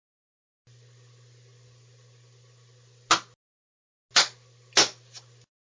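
Three sharp, loud smacks, the first about three seconds in and two more close together a second or so later, with a fainter tick just after the last, over a steady low hum that cuts in and out with stretches of dead silence.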